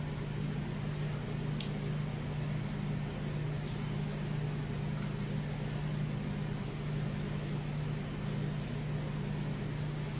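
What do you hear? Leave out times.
Room tone in a silent hall: a steady low hum with a few faint ticks.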